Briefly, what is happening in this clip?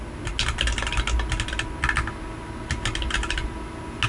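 Typing on a BM43 40% mechanical keyboard fitted with Ms Piggy switches: a fast, continuous run of key clacks in bursts with short pauses.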